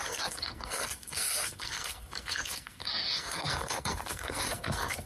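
A Boston terrier nibbling and chewing a flat round cake held out by hand: close-up, faint, irregular little bites and crunchy chewing.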